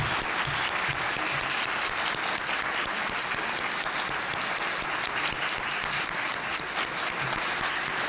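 An audience applauding: steady, dense clapping of many hands that keeps going without a break.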